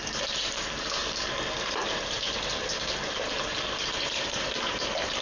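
Veal chops sizzling in hot butter and oil in a cast-iron casserole, a steady frying hiss with irregular small crackles.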